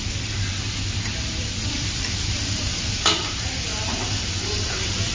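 Food sizzling on a teppanyaki flat-top griddle, a steady hiss over a low hum, with one sharp clink about three seconds in.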